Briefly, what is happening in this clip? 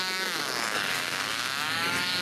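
Small model diesel engines on 1950s-style rail racing cars buzzing at high revs as the cars lap the track. The pitch swoops up and down again and again as cars pass.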